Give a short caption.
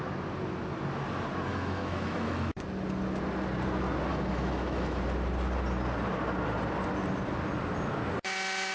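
Small electric angle grinder fitted with a sanding disc running with a steady whine, its pitch dipping and wavering a little as a corn-cob ring setting is pressed against the disc and sanded.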